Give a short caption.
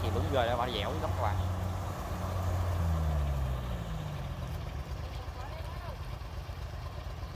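Kubota DC70 combine harvester's diesel engine running steadily under load as it cuts and threshes rice.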